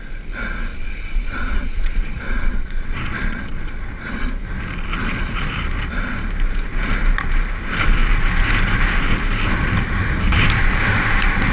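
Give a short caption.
Wind rushing over a helmet-mounted camera's microphone, with the rumble and rattle of a downhill mountain bike's tyres and frame.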